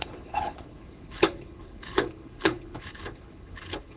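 Irregular sharp crackles and pops from a Heathkit GR-64 tube shortwave receiver's loudspeaker with the volume turned up, three of them louder than the rest; a sign that the set's audio section is working.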